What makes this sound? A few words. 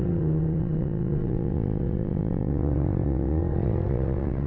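motorcycle engine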